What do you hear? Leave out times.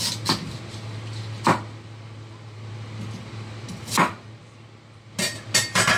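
Chinese cleaver chopping lotus root on a wooden cutting board.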